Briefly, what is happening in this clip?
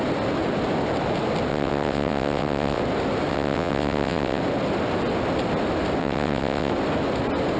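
Steady loud rush of wind, engines and water from a high-performance powerboat running at speed, picked up by a camera mounted on its deck.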